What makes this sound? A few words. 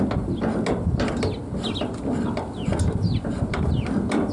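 turnbuckle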